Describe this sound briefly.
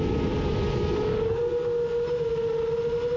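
Brushless motors and 7-inch tri-blade props of a 7-inch FPV quadcopter in flight.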